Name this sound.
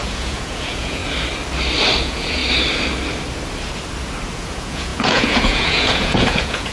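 fabric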